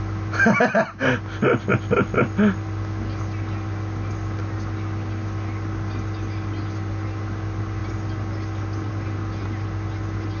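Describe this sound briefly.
Steady electrical mains hum with a buzz, made of several fixed tones.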